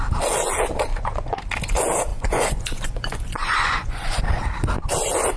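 Noodles being slurped and chewed: four drawn-in slurps about a second and a half apart, with wet chewing clicks between them.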